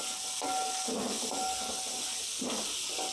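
Sliced shallots and onions sizzling in hot oil in a wide metal uruli, stirred with a wooden spatula. Each scrape of the spatula makes the pan ring with a clear tone, about six strokes at irregular intervals over a steady hiss of frying.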